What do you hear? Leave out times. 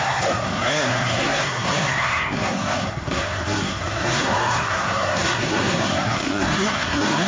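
Enduro dirt bike engine revving up and down in quick throttle bursts as the bike is ridden slowly over a rock garden.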